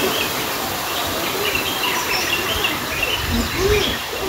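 Outdoor background ambience with small birds chirping, short high calls scattered through. A low rumble about three and a half seconds in.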